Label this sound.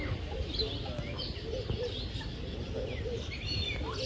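birds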